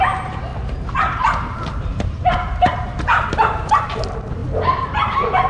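Small dog yapping over and over in short, high-pitched calls that come in clusters.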